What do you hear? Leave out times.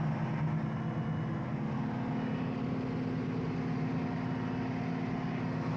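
Salem 1600 coal auger drilling machine running steadily, its engine holding an even pitch, heard from inside the machine's operator cab.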